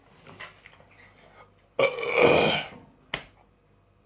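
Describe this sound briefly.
A man chewing food close to the microphone.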